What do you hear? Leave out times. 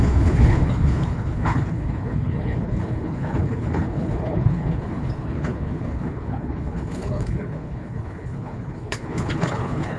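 Tram running along its track, heard from inside the driver's cab: a steady rumble of motor and steel wheels on rails.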